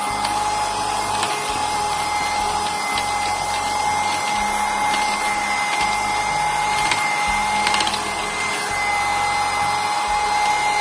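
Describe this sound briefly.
Small USB-powered mini vacuum cleaner running, a steady high whine over rushing air as its brush nozzle is worked over keyboard keys, with a few light clicks.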